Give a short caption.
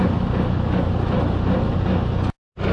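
A 1970 Minneapolis-Moline propane tractor engine running steadily under way on the road, heard from on board the tractor.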